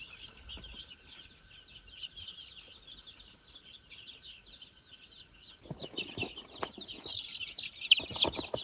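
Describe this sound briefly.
A brood of young black chicks peeping, many short high cheeps at once.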